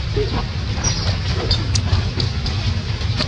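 Outdoor background: a steady low rumble with scattered faint clicks and ticks, and no clear monkey call.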